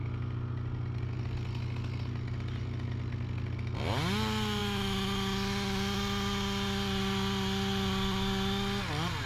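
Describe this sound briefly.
Stihl 200T top-handle chainsaw idling.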